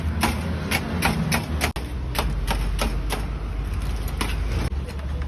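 Metal spatula chopping through a coil of syrupy halka tatlısı against a metal tray: quick sharp taps about three or four a second, thinning out after a sudden break about one and a half seconds in. A steady low hum runs underneath.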